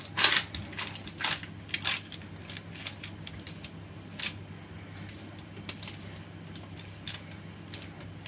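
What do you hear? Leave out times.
Hands pressing and stretching oiled bread dough flat on baking paper: rustles of the paper and soft slaps of fingers in the dough, in two spells.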